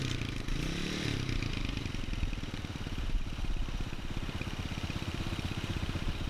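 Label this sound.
motorcycle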